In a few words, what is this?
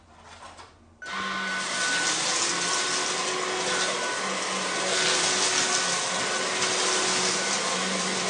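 vacuum cleaner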